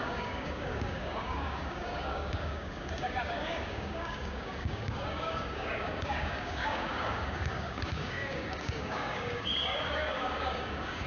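Volleyball rally: a string of sharp slaps of hands and arms hitting the ball, several in quick succession between about four and nine seconds in, over players' voices and calls.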